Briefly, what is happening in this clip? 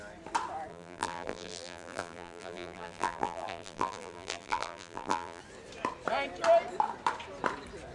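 Pickleball paddles hitting a hard plastic ball.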